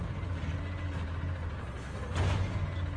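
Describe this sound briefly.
Bridgeport split-body automated side loader garbage truck drives up with its engine running, its pitch rising and falling as it approaches. It pulls up to the curb, and its air brakes hiss sharply several times as it stops and creeps along the carts.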